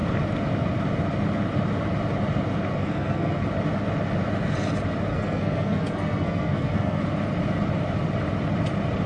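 Steady bubbling rumble of a pot of noodles and a pan of soup boiling on an induction hob, with a few faint snips of kitchen scissors cutting a green chili about halfway through and near the end.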